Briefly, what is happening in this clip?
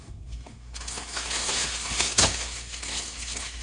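Thin plastic packaging crinkling and rustling as it is handled.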